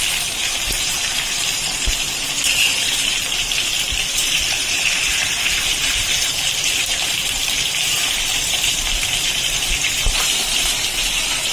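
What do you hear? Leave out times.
Masala-coated fish steaks shallow-frying in a little hot oil in an iron pan, a steady sizzle, with a couple of brief clicks later on.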